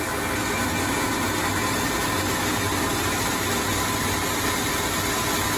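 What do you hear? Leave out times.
Proto-Trak L2 CNC lathe taking an automatic roughing pass on a propeller shaft.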